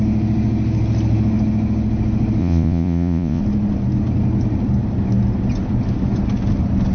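1966 Dodge Dart GT's engine running steadily as the car drives along, heard from inside the cabin. The engine note changes about four seconds in.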